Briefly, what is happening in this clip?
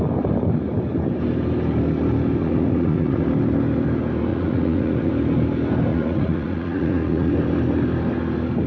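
Small motorcycle's engine running steadily while riding along, heard from on the bike, with wind rushing over the microphone.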